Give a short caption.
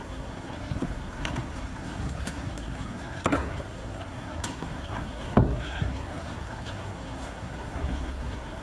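Wet mouth sounds of someone chewing and slurping cooked octopus, with a few sharp clicks.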